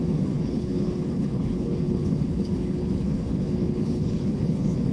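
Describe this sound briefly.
Jet airliner cabin noise while taxiing: a steady low rumble from the engines at taxi power.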